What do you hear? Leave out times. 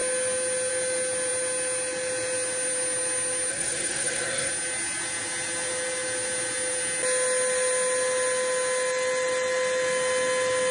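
CNC router spindle running at a steady high-pitched whine while its engraving bit mills clear 5 mm acrylic sheet.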